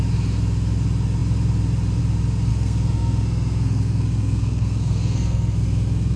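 Car engine running steadily at idle, heard from inside the cabin, a low even hum with no revving.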